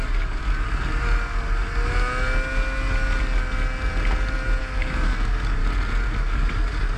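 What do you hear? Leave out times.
Snowmobile engine running as the sled travels along a trail, with a strong low rumble throughout.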